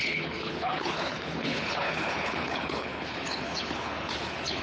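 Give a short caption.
Tennis balls struck by racquets and bouncing on a hard court during a rally: sharp hits at irregular intervals.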